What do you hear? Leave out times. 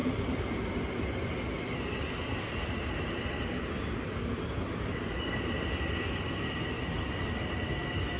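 Trains passing through a station.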